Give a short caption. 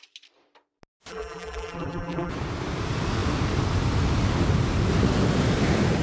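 Storm wind buffeting the microphone over crashing surf.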